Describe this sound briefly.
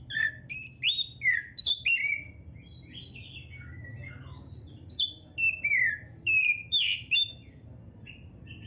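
Male Oriental magpie-robin (black-breasted kacer) singing.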